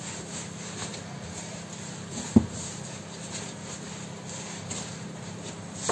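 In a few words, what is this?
dough kneading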